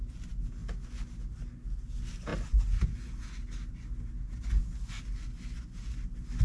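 Soft rustling, shuffling and a few dull thumps of hands pressing and smoothing a sheet of jute padding into place, over a steady low hum.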